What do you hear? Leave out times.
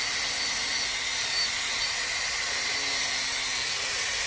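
Angle grinder with a wire wheel running steadily against a rusty steel bicycle frame, stripping rust and paint down to bare metal.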